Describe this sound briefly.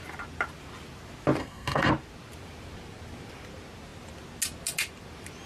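Unboxing handling sounds of an Apple Pencil and its cardboard box.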